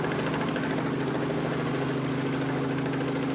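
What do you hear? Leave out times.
Small helicopter descending to land, its rotors and engine running loud and steady.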